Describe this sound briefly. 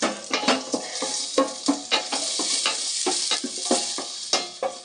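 Ginger sautéing in hot oil in a stainless steel pot.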